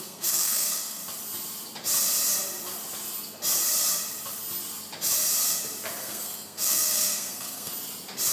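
Triangle nylon tea bag packing machine running, giving a loud, sharp hiss about every one and a half seconds, six times, each lasting under a second, over a steady hum.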